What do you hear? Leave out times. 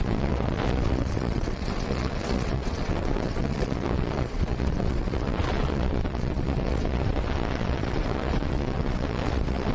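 Wind buffeting the onboard microphone over the steady rumble of an engineless billy kart's wheels rolling fast on a gravel dirt road, with frequent jolts and rattles from the bumps.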